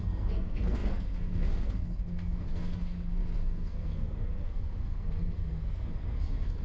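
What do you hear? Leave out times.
Double-decker bus heard from inside on the upper deck: a deep steady rumble of the engine and running gear. The engine note rises and falls several times as the bus pulls through its gears, with occasional knocks and rattles from the body.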